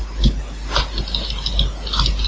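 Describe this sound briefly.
Typing on a computer keyboard.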